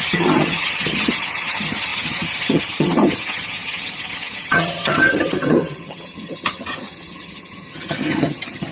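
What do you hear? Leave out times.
Chicken pieces and potatoes sizzling in hot oil in a wok, stirred with a spatula that scrapes and clinks against the pan.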